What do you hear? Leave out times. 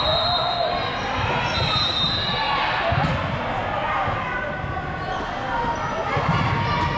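Echoing hubbub of an indoor volleyball hall: many voices of players and spectators, with thuds of volleyballs being hit and bouncing on the courts.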